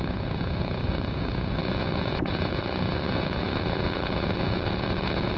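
Steady hiss-like noise that steps up in loudness a little over a second in, with a single sharp click about two seconds in.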